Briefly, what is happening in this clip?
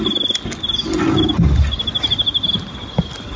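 Plastic zip-lock bag rustling and clicking as it is pinched shut by hand.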